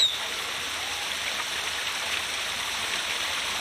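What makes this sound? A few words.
waterfall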